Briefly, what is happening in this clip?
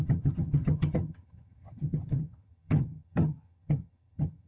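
Sheet-metal distribution board enclosure knocking and scraping against the rough concrete recess and wooden plank as it is pushed into the wall.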